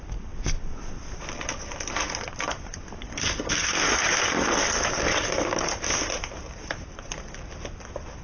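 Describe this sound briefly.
Handling noise from a box of switches and small parts.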